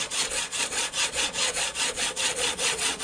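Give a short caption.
Hacksaw cutting a thin metal rod, the radiating element of a 440 MHz quarter-wave antenna, cut to length.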